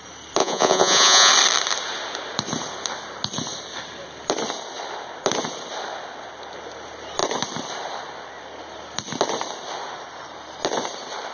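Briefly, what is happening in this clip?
Aerial firework shells fired from mortars bursting.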